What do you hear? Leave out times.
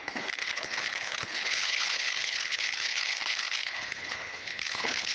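Aerial fireworks display: a dense, continuous barrage of sharp bangs from bursting shells, with a hissing crackle from the falling stars between them.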